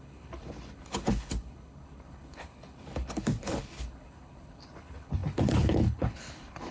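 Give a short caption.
Cats moving about and tussling inside a cardboard pet house: scattered bumps and knocks against the cardboard.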